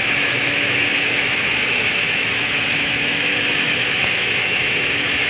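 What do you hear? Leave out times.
Model freight train with diesel locomotive models running on the layout's track.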